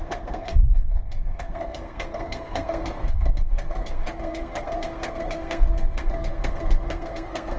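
Circular linker (kettel machine) running, its chain-stitch head sewing knitted stitches together on the linker points: a steady motor hum with quick, even ticks, about six a second. A low thud comes every two to three seconds.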